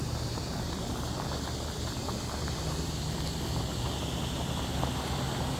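Water at a rolling boil in a small camp-stove pot, bubbling and crackling over the steady low rumble of the stove's burner.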